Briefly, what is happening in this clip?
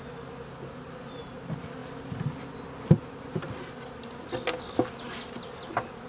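Honey bees buzzing steadily around an open hive, with frequent short wooden knocks and clicks as hive frames and boxes are handled.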